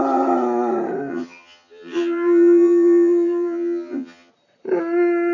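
Basset Hound howling: a long, level-pitched howl that slides down and stops about one and a half seconds in, a second long howl of the same steady pitch ending with a downward slide, and a third starting near the end.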